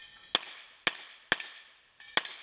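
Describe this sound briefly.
Glock 9mm pistol fired in rapid pairs and strings of shots, dozens in all, each a sharp crack with a short echo, with brief gaps between strings.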